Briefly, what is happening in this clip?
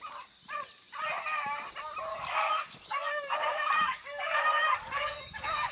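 A pack of beagles baying in repeated cries while running a rabbit, the hound voice that shows they are on its track.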